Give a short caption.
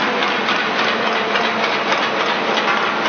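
Pet chew cutting machine running, its conveyor feeding an extruded chew strand to the blade, which chops with a rapid, steady clatter over a steady motor hum.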